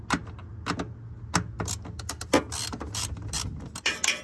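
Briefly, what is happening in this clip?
Hand socket ratchet clicking while 10 mm bolts on the car's underside are loosened.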